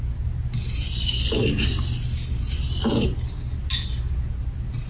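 A steel knife blade stroked lightly across a resin-bonded diamond waterstone, making a soft, gritty scraping through the first three seconds. There are two brief low sounds about one and a half and three seconds in, and a sharp click near four seconds.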